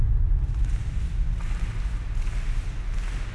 Neufchâteau, Belgique - Cistern
Two cisterns lie near the road. These two dead objects are for sale. One is open, it's possible to enter in.
My friends let me 30 seconds to record something, so I botched a recording. This is a John Grzinich like sounding object. I will urgently go back inside.
Neufchâteau, Belgium, 9 June, 09:40